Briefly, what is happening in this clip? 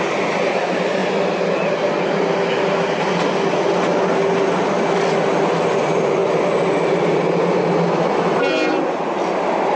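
A passing train's diesel units and yellow passenger cars rolling by on the rails, a steady rumble of wheels on track.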